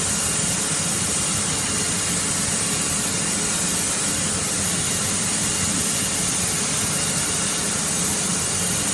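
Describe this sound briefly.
Large crankshaft grinding machine running as it turns a big engine crankshaft: a steady mechanical hum with a hiss of noise over it.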